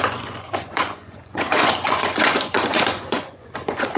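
Plastic makeup containers clicking and clattering as they are rummaged through and handled, a quick, irregular run of clicks and knocks that is busiest in the middle.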